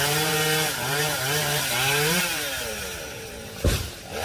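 Two-stroke chainsaw revved in short surges, its pitch climbing and falling about four times, then dropping back toward idle. A single sharp knock comes about four seconds in, and the saw revs up again at the end.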